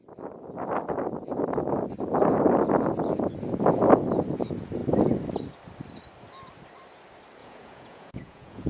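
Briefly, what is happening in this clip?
Outdoor ambience in a grassy field.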